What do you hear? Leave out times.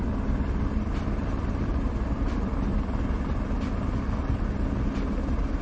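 Helicopter hovering low overhead: a steady, loud rotor beat and engine rumble with a thin high turbine whine over it.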